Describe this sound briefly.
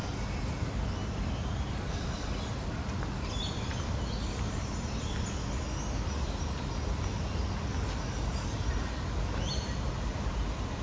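Urban park ambience: a steady low rumble of distant city noise, with many short bird chirps and calls scattered throughout.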